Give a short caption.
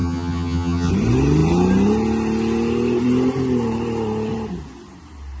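Off-road 4x4's engine revving as it drives through mud.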